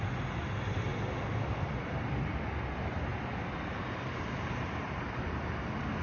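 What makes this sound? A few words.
traffic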